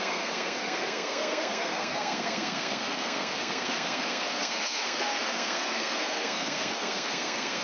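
Heavy rain pouring down steadily, a loud, dense, unbroken hiss.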